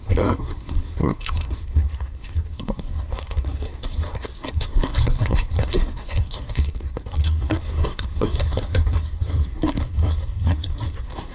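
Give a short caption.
Close-miked chewing and crunching of a mouthful of rice with spicy dried beef and raw vegetables, eaten by hand, with many quick crackles and wet mouth clicks. A low steady hum runs underneath.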